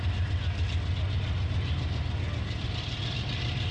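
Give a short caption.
General Electric Dash 8 diesel freight locomotives at work.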